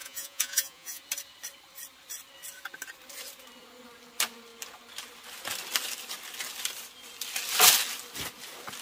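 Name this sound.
knocking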